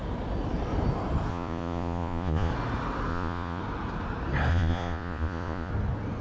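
Steady road and traffic noise with a low engine rumble, picked up by a helmet-mounted camera, with a brief louder rushing noise about four and a half seconds in.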